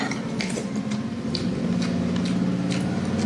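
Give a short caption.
Eating by hand from a plate: fingers scraping and clicking against the plate, with a few sharp clicks spread through, over a steady low hum in the background.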